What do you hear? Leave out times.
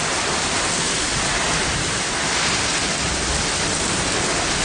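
Heavy rain falling steadily in a summer thunderstorm: a dense, even hiss that swells and eases slightly.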